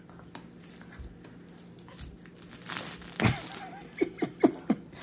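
Dog gnawing on a chew toy, with faint crunching and clicks. About three and a half seconds in comes a louder vocal sound sliding down in pitch, then four quick short sounds, each dropping in pitch.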